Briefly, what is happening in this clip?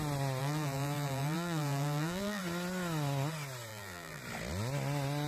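Stihl MS 361 two-stroke chainsaw cutting wood. Its engine speed wavers up and down under load and drops back several times.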